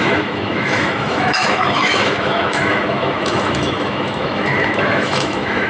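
A steel spoon clinks sharply once against a stainless steel plate about one and a half seconds in, followed by a few fainter taps as rice is mixed by hand on the plate.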